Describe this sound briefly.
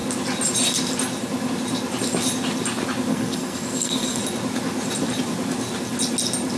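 A Shorkie and a Morkie play-wrestling on carpet: quiet scuffling with a few soft clicks and faint dog noises over a steady low hum.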